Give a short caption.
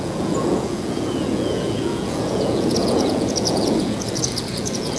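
Outdoor ambience: a steady low rumble.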